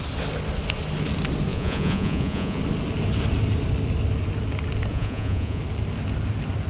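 Steady low rumble of wind and road noise on an action camera's microphone while riding a bicycle, with a few faint clicks.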